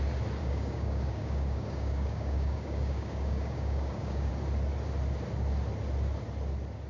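Wind buffeting the microphone in uneven low gusts over a steady rush of water as a trawler cruises under way; the sound fades out near the end.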